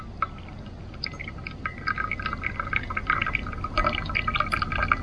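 Hot water poured from a small camping kettle into a paper coffee filter set on a steel vacuum flask. It starts as separate drips a few times a second, then becomes a denser trickle from about one and a half seconds in.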